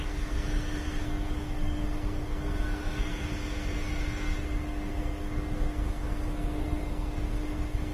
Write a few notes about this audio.
Transformer drone with trams, trains, birds and distant thunder. Soundfield mic, stereo decode